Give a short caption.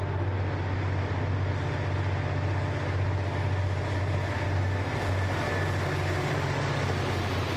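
A lashup of several Clyde-built EMD diesel-electric locomotives hauling a container freight train: their engines make a steady low drone that grows louder as the train approaches and passes.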